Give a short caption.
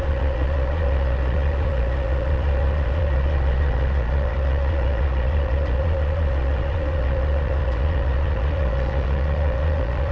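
Caterpillar C15 diesel of a Peterbilt 379 semi running steadily at low speed.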